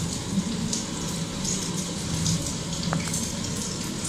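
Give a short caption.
Steady low hum and hiss of background room noise, with a few faint, short clicks and taps scattered through it.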